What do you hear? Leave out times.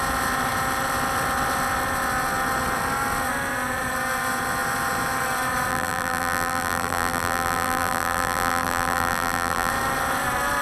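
Walkera Scout X4 quadcopter's electric motors and propellers whining steadily, heard through its onboard camera.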